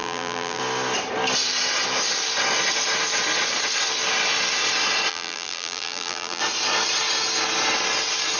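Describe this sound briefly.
A power tool running hard on the workpiece: a loud, steady hiss over a motor hum.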